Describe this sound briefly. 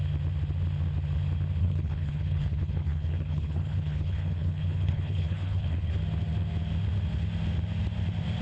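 Race boat's engine running hard at speed, heard very loud and close from on board, holding a steady pitch with small shifts in revs.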